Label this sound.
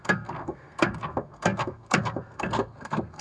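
ratchet wrench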